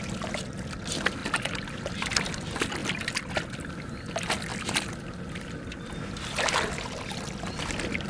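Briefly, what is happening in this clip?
A slaughtered chicken dunked and swished up and down by its feet in a large pot of hot scald water: irregular sloshing and splashing. This is the scald that loosens the feathers before plucking.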